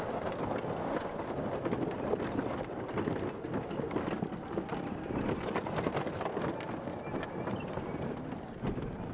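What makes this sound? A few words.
golf cart tyres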